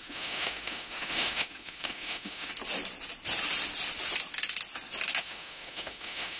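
Gift wrapping paper and plastic packaging rustling and crinkling as presents are unwrapped by hand, in irregular crackles.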